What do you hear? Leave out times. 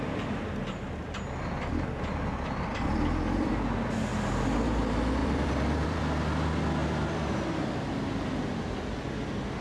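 Liebherr all-terrain mobile cranes driving slowly past one after another, their big diesel engines running with a deep note that steps up and down as they pull through.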